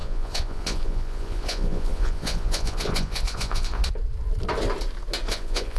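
Chickens clucking and giving low cooing calls, mixed with many sharp clicks and taps.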